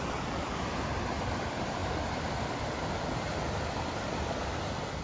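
Steady rush of a fast-flowing creek running high after rain, easing off slightly just before the end.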